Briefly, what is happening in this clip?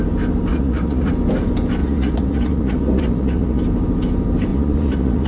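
Steel hex nut being spun by hand along freshly cut 1-inch, 14-thread threads on a steel shaft, trial-fitting the threads.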